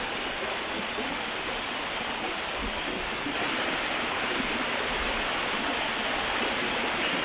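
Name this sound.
waterfall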